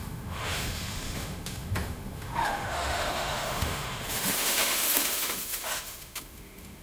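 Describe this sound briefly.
Soft knocks and footsteps.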